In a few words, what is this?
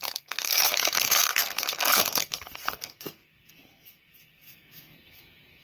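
booster pack wrapper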